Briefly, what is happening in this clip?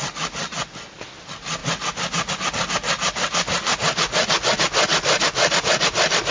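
Folding hand saw cutting through a snow-covered log in quick, rhythmic back-and-forth strokes.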